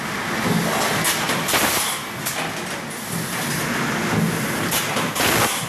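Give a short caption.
Fully automatic four-cavity PET stretch blow moulding machine running in production. A constant mechanical din is broken by frequent sharp clicks, knocks and short hisses at irregular intervals.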